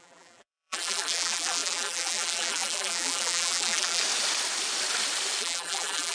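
Waterfall pouring off a rock overhang onto boulders: a steady, loud rush of falling water. It cuts in abruptly about half a second in, after a moment of quiet woods with a few faint taps.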